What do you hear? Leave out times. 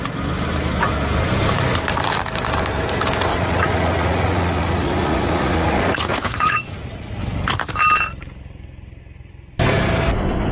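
Plastic cracking and snapping as a car tire rolls over a plastic plate of sunflower seeds, over the steady low hum of the car's engine. Later, more sharp snaps of plastic breaking as a plastic toy is crushed against the tire.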